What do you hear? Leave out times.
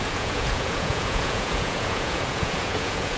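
A river in spate carrying broken ice floes downstream during the spring ice-out, giving a steady rushing sound.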